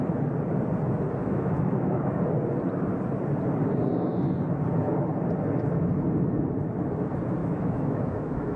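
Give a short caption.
Airbus A380 jet engine noise.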